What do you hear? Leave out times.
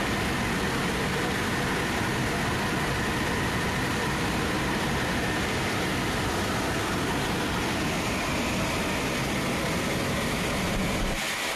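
Automatic car-wash gantry's air dryers blowing in the drying stage: a loud, steady rush of air.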